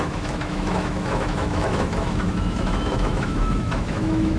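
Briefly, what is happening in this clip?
Rain falling.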